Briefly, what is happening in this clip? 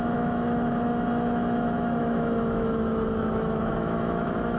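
Motorcycle engine running under way at a fairly steady speed, its pitch slowly rising and falling.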